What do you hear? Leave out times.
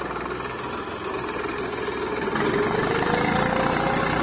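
Eicher 380 Super Plus tractor's three-cylinder diesel engine running under load while pulling a tine cultivator through dry soil.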